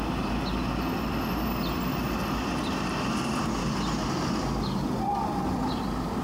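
Steady low rumble of city street traffic and idling vehicles, with faint high chirps about once a second.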